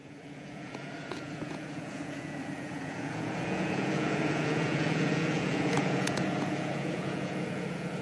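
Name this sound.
truck engine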